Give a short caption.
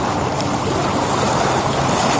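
Steady outdoor noise of wind and lapping water on open water, with no distinct events.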